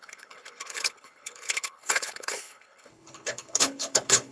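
A screwdriver backing screws out of a sheet-metal equipment cover: scattered light metallic clicks and ticks, with a short run of scraping about two seconds in.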